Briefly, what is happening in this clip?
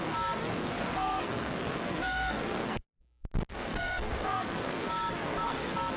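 Telephone line recorded on tape.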